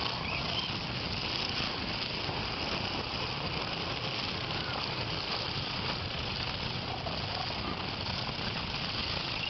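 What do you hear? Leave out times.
Engines of several demolition derby cars running at once in the arena, a steady loud mix with faint voices of spectators under it.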